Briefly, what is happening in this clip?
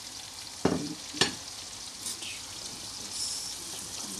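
Salmon, courgette and asparagus sizzling in oil and butter in a frying pan: a steady frying hiss, with a few sharp clicks of a utensil against the pan.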